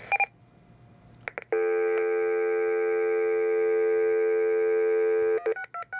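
Tempo DigAlert TM900 telephone test set (lineman's butt set) off-hook on a phone line: a short beep and a click, then a steady dial tone for about four seconds, broken off by a quick run of touch-tone (DTMF) dialing beeps, about five a second, as the number is keyed in.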